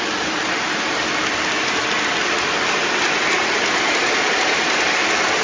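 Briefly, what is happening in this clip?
Several three-rail model trains running on the layout's metal track: a steady rumble of wheels and motors with fine clicking from the rails.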